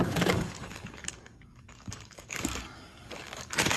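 Cardboard packaging rustling and scraping as a hand rummages in a box, loudest at the start, then a plastic bag crinkling near the end as a battery in it is lifted out.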